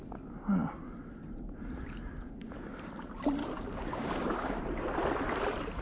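Water sloshing and swishing around the legs of someone wading through shallow marsh water, getting steadily louder in the second half, with a short low thump near the start and another about three and a half seconds in.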